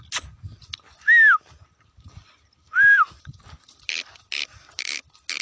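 Two loud whistled notes, as a herder whistles to drive water buffalo: the first rises and then falls, the second is held and drops at its end. From about three and a half seconds in comes a quick run of short hissing sounds, about two a second.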